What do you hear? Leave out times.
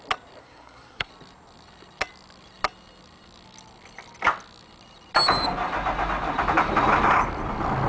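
A few sharp clicks.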